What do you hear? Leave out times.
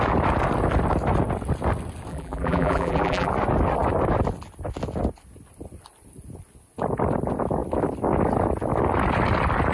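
Storm wind buffeting the microphone in two long gusts.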